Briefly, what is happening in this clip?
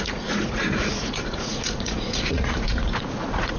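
Soft chewing and mouth sounds of someone eating close to the microphone, with a few faint short clicks.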